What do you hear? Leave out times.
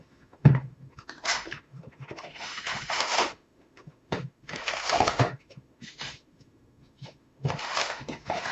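Hockey trading cards being handled and flipped through, sliding against one another, in irregular bursts of rustling and scraping with short pauses between.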